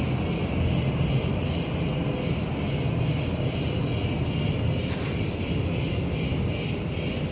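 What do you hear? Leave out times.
A steady, high-pitched chorus of chirping insects, a continuous pulsing trill, over a faint low rumble.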